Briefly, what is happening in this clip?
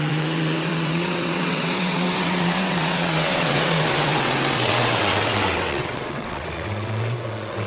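Turbocharged diesel pulling tractors at full throttle under load.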